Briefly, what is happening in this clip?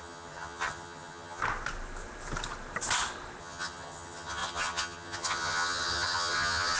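Plastic clicks and rattles of a clip-modded Nerf Barricade blaster being handled.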